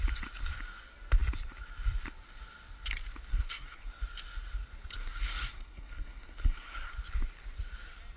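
Muffled low rumbling and scattered sharp knocks on a GoPro camera, with a faint steady high tone underneath.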